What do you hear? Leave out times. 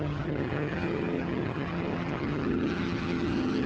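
Yamaha YZ250F four-stroke single-cylinder motocross engine heard up close from the bike, revving hard and falling back over and over as the rider works the throttle and shifts.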